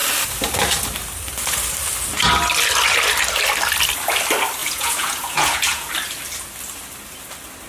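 Water splashing and pouring as blanched pig's head pieces are scooped out of a boiling wok into a steel basin and rinsed, with a few sharp clinks of metal utensils against the steel.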